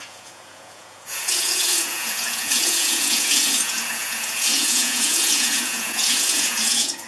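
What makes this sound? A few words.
water tap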